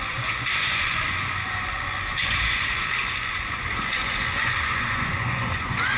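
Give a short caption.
Ice hockey play: skates scraping and gliding on the ice, with sharp clacks of sticks and puck now and then.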